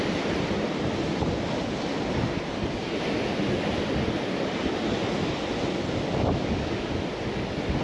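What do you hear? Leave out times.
Ocean surf breaking and washing over a rocky shore, a continuous rush of waves, with wind buffeting the microphone.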